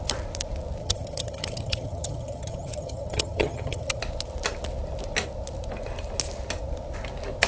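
Wood fire crackling in a stove: light, irregular clicks and pops over a steady low hum.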